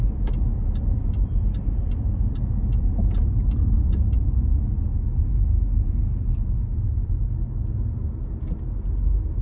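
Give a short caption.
Car driving, heard from inside the cabin: a steady low rumble of engine and road noise.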